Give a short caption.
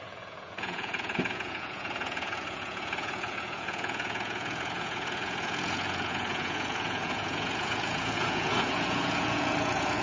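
Diesel tractor engines running steadily under load, as a Force Sanman 6000 tractor tows a stuck tractor out of deep paddy-field mud.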